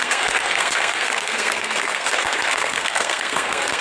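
Stadium crowd applauding: many hands clapping in a dense, steady patter.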